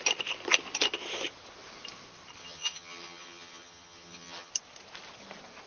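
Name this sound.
knife sheath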